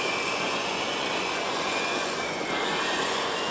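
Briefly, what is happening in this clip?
Engine sound of radio-controlled scale trucks driving, over a steady hall din.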